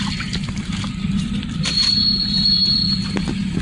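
Water splashing and sloshing as a hooked fish is hauled out of a pond on a fishing line, with a few sharp clicks near the end.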